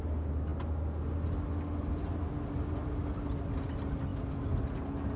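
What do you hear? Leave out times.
Safari truck engine running steadily as the open-sided ride vehicle moves along.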